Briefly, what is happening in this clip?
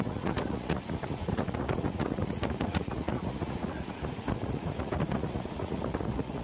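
Wind rushing over the microphone at an open window of a moving passenger train carriage, with the steady rumble of the train running along the track and scattered irregular clicks and rattles.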